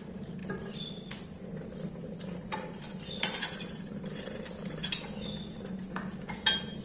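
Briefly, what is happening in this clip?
A metal food can and its lid clinking and scraping against a ceramic plate as wet cat food is worked out of the can. Scattered sharp clinks.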